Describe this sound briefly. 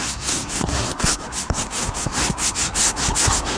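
Small mini paint roller rolled back and forth through wet red paint on the hull of a wooden kayak: a tacky rubbing in quick strokes.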